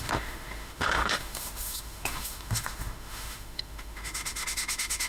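A few sharp taps and clicks as a coloured pencil is put down and a colour-pencil blender is picked up. From about four seconds in comes the soft, steady, scratchy rubbing of the blender worked over pencil colour on paper.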